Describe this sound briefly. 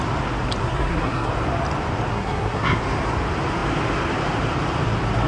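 Steady rumbling background noise, with a few faint clinks of chopsticks against a ceramic bowl.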